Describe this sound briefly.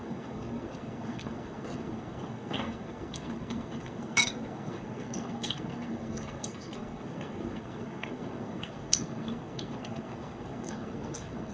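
Close-up eating sounds: noodles being chewed and slurped, with scattered sharp clicks of a metal fork against a ceramic bowl.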